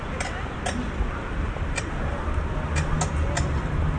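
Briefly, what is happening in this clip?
Footsteps tapping on wet pavement.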